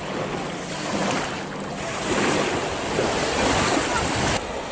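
Sea waves breaking and washing onto the beach, with wind on the microphone. The surf swells louder about two seconds in, then drops off sharply near the end.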